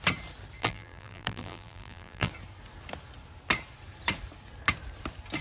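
A sharp machete chopping through woody cassava stalks: about eight quick, separate cuts at an uneven pace, roughly one every half second to a second.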